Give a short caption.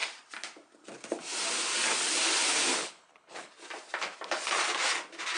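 Wrapping paper rustling and rubbing as hands fold it around a box and smooth it flat, in irregular strokes.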